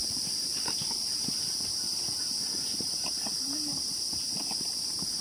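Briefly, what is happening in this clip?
Irregular clicks and knocks of footsteps and walking sticks striking the rocks of a stony forest trail, over a steady high insect chorus.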